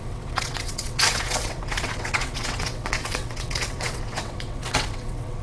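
A 2006 Topps Opening Day baseball card pack's wrapper being torn open and crinkled by hand: a run of crackly rustles that dies away about five seconds in.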